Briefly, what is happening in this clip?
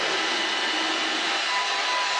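Homemade gasoline-fed ramjet running on air forced in by a leaf blower: a loud, steady rushing roar with a steady high whine and its overtones over it.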